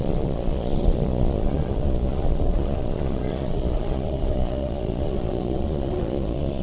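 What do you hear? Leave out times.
MTR metro train heard from inside the carriage: a steady rumble of wheels on the track and running gear.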